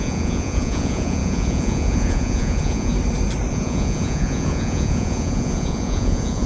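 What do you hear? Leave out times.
Night insects, crickets among them, trilling steadily in several constant high-pitched tones, with fainter rapid chirps, over a low steady rumble.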